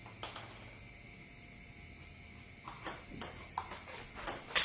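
Table tennis rally: the ball being hit by paddles and bouncing on the table, heard as sharp ticks. There is one lone tick about half a second in, then from about three seconds in a quick run of ticks, roughly three a second, growing louder toward the end.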